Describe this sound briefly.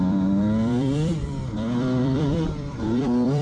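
Dirt bike engine being ridden hard, its pitch climbing and dropping again and again as the throttle opens and the gears change.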